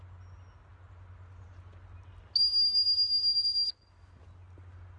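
Dog training whistle blown once: a single high-pitched blast of just over a second, with a slight flutter. It is the sit command to a pup being trained to sit to the whistle.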